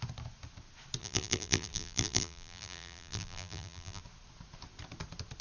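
Computer keyboard typing: an uneven run of key presses with short pauses between clusters of keystrokes.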